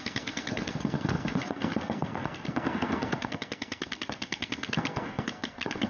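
Paintball markers firing in rapid, evenly spaced strings of shots.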